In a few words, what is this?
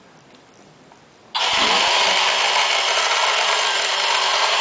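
model engine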